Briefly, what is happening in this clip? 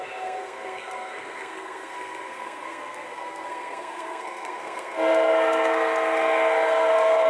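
Proto-Sound 2.0 sound system of an O gauge U30C model diesel locomotive playing its diesel engine sound through the model's small speaker.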